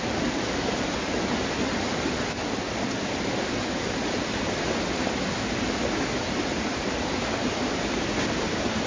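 Mountain stream in flood after days of typhoon rain, rushing steadily over rocks.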